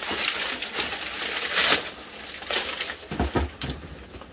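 Tissue wrapping paper rustling and crinkling as hands dig through it inside a cardboard shoebox, with a soft knock or two about three and a half seconds in.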